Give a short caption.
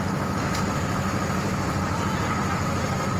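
Steady street background noise: traffic running with indistinct voices.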